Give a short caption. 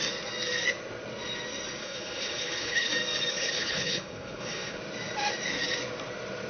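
Meat bandsaw running with a steady hum while its blade cuts in several passes through the rock-hard bones of a 42-day dry-aged beef rib section, each pass a harsh high-pitched rasp.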